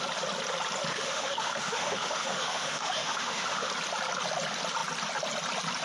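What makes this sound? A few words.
stream, bird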